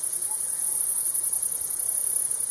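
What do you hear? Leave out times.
Crickets chirring in a steady, high-pitched chorus.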